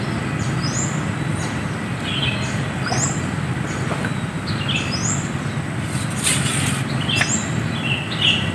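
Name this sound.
bird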